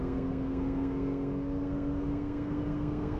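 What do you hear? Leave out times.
Renault Clio V6's mid-mounted 3.0-litre V6 revved in several quick blips while standing.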